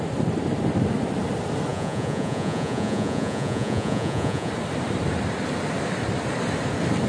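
Sea waves breaking and washing up a sandy shore among rocks: a steady rushing surf, with wind buffeting the microphone. A somewhat louder wash near the end.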